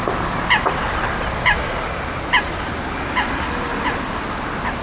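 A bird calling over and over: a short, slightly falling call about once a second, six times, fading toward the end. A sharp tap sounds just under a second in.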